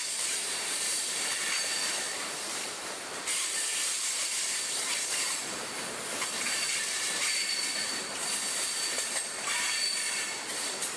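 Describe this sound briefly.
Freight cars rolling past on steel wheels: a steady rolling rattle with a thin, high-pitched wheel squeal and scattered clacks over the rail joints.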